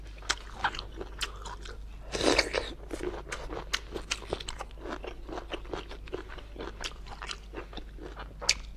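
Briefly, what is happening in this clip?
Close-miked crunching and chewing of bamboo shoot: a run of crisp bites and mouth sounds, with a few louder crunches spread through.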